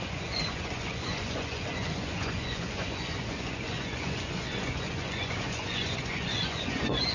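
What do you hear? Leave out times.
A crowd of young quail chicks peeping in heated brooder boxes: a continuous chorus of short, high chirps.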